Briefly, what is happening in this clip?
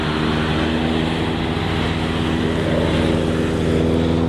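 A road vehicle's engine droning.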